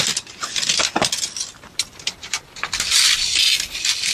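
Aluminium (duralumin) tent pole sections clinking and clicking as they are shaken out and joined, with rasping slides of metal between the clicks.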